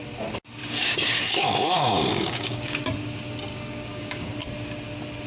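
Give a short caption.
Metal scraping and clinking as a screwdriver pries at the rear differential cover of a 2002 Dodge Ram 1500 to break it loose and drain the gear oil.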